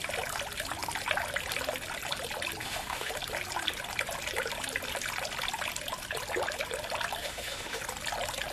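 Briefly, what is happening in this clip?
Aquarium water trickling steadily, a continuous dense fizz of small splashes.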